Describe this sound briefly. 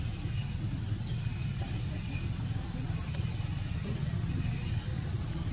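Steady high-pitched insect drone.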